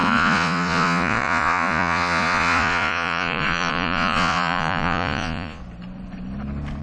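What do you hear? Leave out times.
Car engine being revved up and down repeatedly over a continuous tyre squeal as the car drifts.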